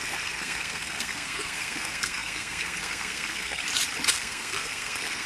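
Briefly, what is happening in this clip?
Steady rushing noise like running water.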